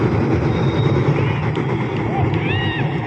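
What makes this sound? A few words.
tyre drag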